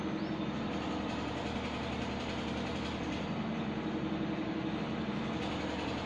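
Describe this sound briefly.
Steady mechanical running noise with a low hum, unchanging throughout.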